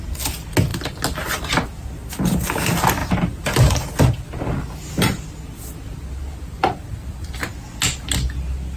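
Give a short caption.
Small objects such as pens, pencils and cards being picked up and set down on a wooden side table.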